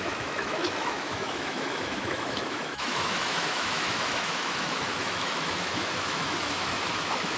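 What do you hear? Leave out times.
Shallow mountain stream running over rocks.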